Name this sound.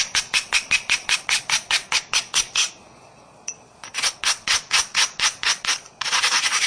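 stone abrader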